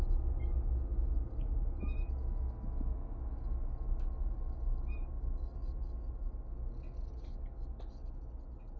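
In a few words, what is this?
ambient rumble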